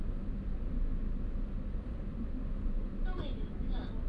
枋寮鄉, Pingtung County - In the train compartment
In the train compartment, Train news broadcast
Pingtung County, Fangliao Township, 中正大路32號, 16 March, ~10:00